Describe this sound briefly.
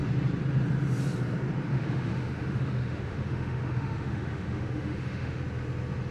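Toyota Tacoma pickup driving slowly down a dirt forest road: a steady engine hum with road and tyre noise.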